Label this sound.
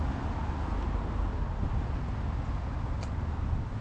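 siren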